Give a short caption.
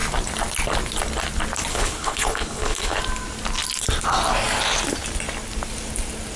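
Close-miked eating: a person biting and chewing food, with many short crunches and clicks.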